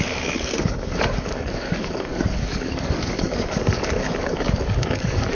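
Mountain bike riding a rough dirt singletrack, picked up close to the bike: a constant rumble of tyres on the trail with irregular knocks and rattles as it goes over bumps. A hiss that sounds like branches or wind fades away about half a second in.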